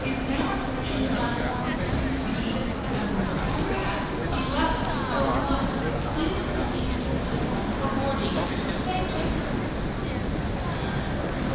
THSR Taichung Station, Taiwan - In the station lobby
In the station lobby